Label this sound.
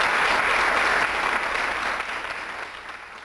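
applause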